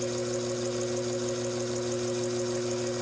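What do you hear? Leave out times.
Taig micro lathe: a few light clicks of metal tooling being handled.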